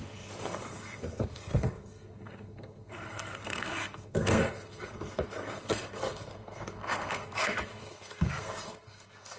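Cardboard kit box being handled and opened: scattered taps, scrapes and knocks of card against card and the table, with a sharp knock about four and a half seconds in and another near the end.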